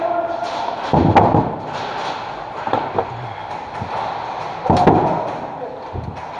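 A few heavy knocks and thumps against plywood: a loud one about a second in, a sharp click about two and a half seconds in, and another loud knock about four and a half seconds in.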